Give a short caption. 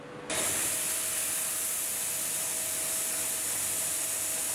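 CNC metal cutting: indexable milling cutters and a lathe boring tool machining steel, a loud steady hiss with a faint steady whine. The sound changes abruptly several times.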